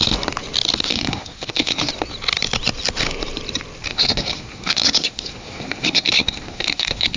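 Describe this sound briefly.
Knife carving a small birch wood container: a run of short, irregular scraping and crunching cuts of the blade into the wood.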